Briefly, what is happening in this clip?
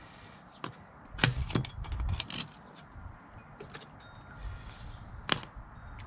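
Scattered sharp metallic clicks and tinks from steel foundry tongs and a small ladle, with a couple of bursts of low rumble.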